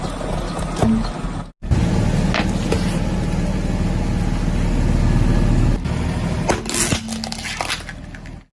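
A car creeping over small objects: the engine runs low and steady while a few sharp cracks and snaps come as things break under the tyre, the loudest two close together about three-quarters of the way through. The sound cuts out briefly twice where clips change.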